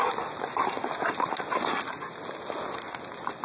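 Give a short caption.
A Labrador retriever's paws crunching in snow as it trots about.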